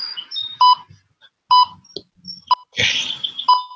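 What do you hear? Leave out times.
Interval timer sounding its countdown.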